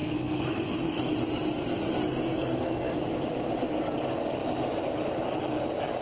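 Howmet TX race car's gas turbine engine running, a loud steady rushing roar with a high thin whine above it.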